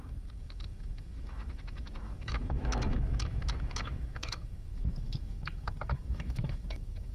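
Small metallic clicks and taps of a nut being threaded onto a hydraulic jack's wheel axle bolt and tightened with a ring spanner, busiest about two and a half to four seconds in, with a few sharper knocks after.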